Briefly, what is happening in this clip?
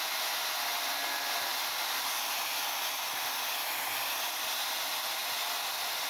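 Angle grinder running without a break, its disc cutting through the cast resin of a bust along a marked line. The whine shifts in pitch now and then.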